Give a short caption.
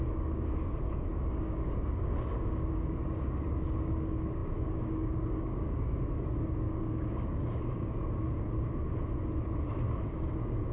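Steady low mechanical drone with a faint hum running through it, like an engine or machinery running.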